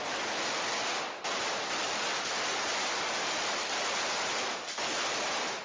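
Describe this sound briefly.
Firecrackers going off in dense, rapid succession: a near-unbroken crackle of bangs, with a few short breaks.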